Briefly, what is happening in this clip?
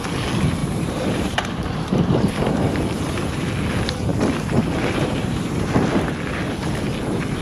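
Wind buffeting an action-camera microphone over the rumble of mountain bike tyres rolling fast on a hard-packed trail, with scattered sharp clicks and rattles from the bike.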